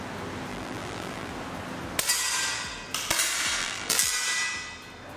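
A 10 m air pistol fired about one and a half seconds in, a sharp crack, followed by two more sharp metallic clanks about a second apart, each ringing out in the large hall.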